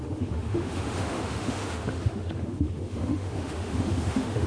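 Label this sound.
waves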